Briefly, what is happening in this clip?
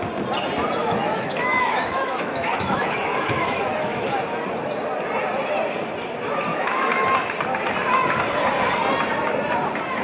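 Basketball dribbling and bouncing on a hardwood gym floor during play, with steady crowd chatter echoing through the large gym.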